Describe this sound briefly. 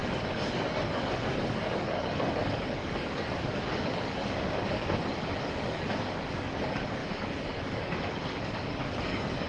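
KiwiRail freight train passing.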